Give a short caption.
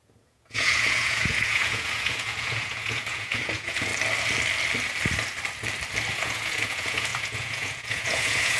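Chopped onions sizzling in hot oil in a pan.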